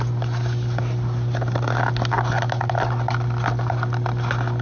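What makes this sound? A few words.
cardboard box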